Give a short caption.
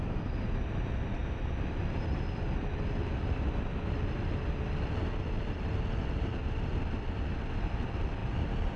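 Honda PCX 160 scooter at full throttle at highway speed: heavy wind rush on the microphone over the single-cylinder engine's faint steady drone, its whine rising slowly in pitch as the scooter gains speed.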